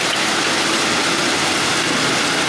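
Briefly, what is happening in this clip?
A steady hiss.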